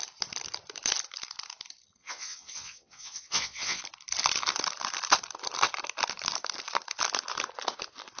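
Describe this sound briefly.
Foil-lined plastic lollipop wrapper being torn open and crinkled by hand.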